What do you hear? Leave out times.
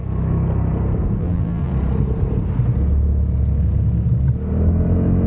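Vespa scooter engine running on the move, with wind and road rumble on the microphone. The engine pitch rises and falls as it speeds up and slows. The sound changes abruptly several times where short clips are cut together.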